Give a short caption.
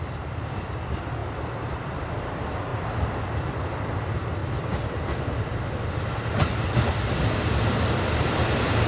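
Six-car KiHa 85 series diesel railcar train drawing slowly alongside the platform, its Cummins diesel engines running with a low hum under the rumble of wheels on rail, growing louder as it comes close.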